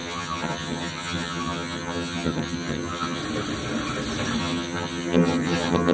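Kitchen faucet running steadily into a pan of hot boiled eggs in the sink, cooling them under cold water. A few knocks near the end.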